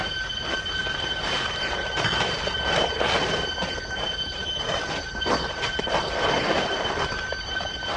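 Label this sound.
leaf rustling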